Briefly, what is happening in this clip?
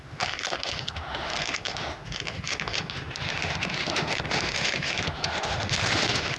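Small plastic packaging bag crinkling and rustling as it is handled and pulled open by hand.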